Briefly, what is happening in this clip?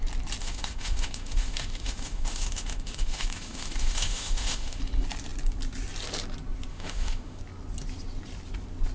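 Gloved hands opening a cardboard Bowman Jumbo hobby box and handling its foil card packs: irregular crinkling and crackling of foil wrappers and cardboard.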